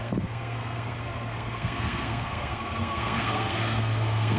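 De Havilland Canada Dash 8-400 turboprop on its take-off roll, its two Pratt & Whitney PW150A engines and six-bladed propellers at take-off power. They give a steady low propeller drone and a thinner higher whine, growing louder as the aircraft comes closer.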